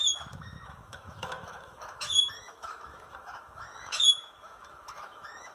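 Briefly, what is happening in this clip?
Derbyan parakeets calling.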